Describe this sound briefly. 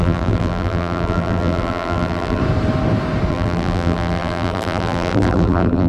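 Heavy dockside machinery running steadily: the ship's deck cranes and diesel forklifts give a low drone with a constant whine on top.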